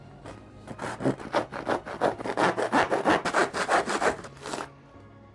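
A hand saw cutting through the hard plastic housing of an old car charcoal (evap) canister, in quick back-and-forth strokes about three a second. The sawing stops about a second before the end.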